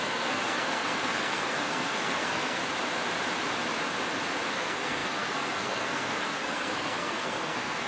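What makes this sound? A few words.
rain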